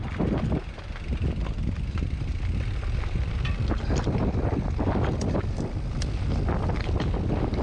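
Wind rumbling on a GoPro action camera's microphone as a Specialized Levo SL e-mountain bike descends a steep, rocky dirt trail, with tyres rolling over dirt and leaves and frequent small clicks and rattles from the bike over the rough ground.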